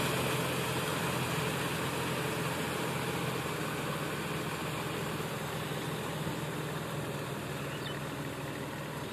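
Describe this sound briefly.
Deutz-Fahr Agrolux 50 tractor's diesel engine running steadily as the tractor pulls a rotavator through flooded paddy mud, growing slowly fainter as it moves away.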